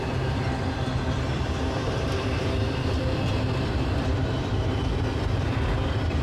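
Double-stack intermodal well cars loaded with shipping containers rolling past at speed, a steady rumble of steel wheels on the rails.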